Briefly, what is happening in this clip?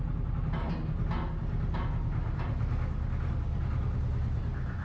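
Allis-Chalmers 5020 compact tractor's diesel engine running steadily with an even, fast knock as it drives up close.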